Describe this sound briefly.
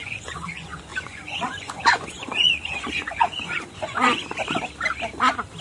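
A flock of Muscovy ducks feeding together from a shallow basin of wet snail-and-rice-bran mash.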